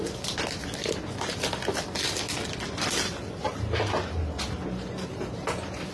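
Clear plastic packaging crinkling and rustling in irregular bursts as it is handled, with a few sharper clicks, the loudest about three and a half and five and a half seconds in.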